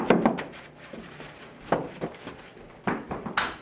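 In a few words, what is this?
impacts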